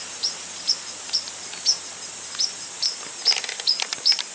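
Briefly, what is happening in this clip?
Field ambience.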